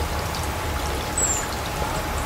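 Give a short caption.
Cedar waxwings calling.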